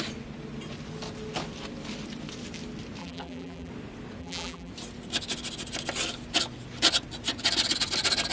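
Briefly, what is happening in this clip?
Hand scraping on the underside of a box truck's cargo box.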